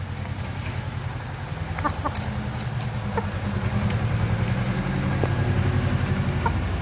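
Roosters foraging in dry leaves and pecking at a wooden stump: a few light pecks and rustles over a low, steady hum that grows louder through the second half.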